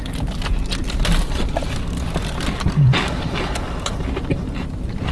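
A man eating a breakfast sandwich inside a car: quiet chewing with a few small clicks and rustles.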